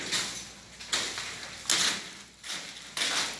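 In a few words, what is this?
plenum box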